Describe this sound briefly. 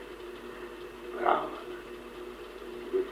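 Hiss and steady hum of a 1948 magnetic wire recording.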